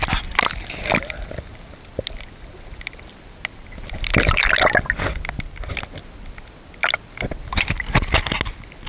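Water sloshing and gurgling around a small flats skiff's hull, with scattered sharp knocks and taps on the boat. About four and a half seconds in there is a louder rush of water.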